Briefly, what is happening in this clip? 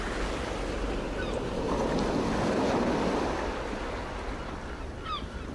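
Small waves washing onto a stony sea shore, swelling louder a few times, with some wind on the microphone. Over it a bird calls in long runs of quick, repeated chirps.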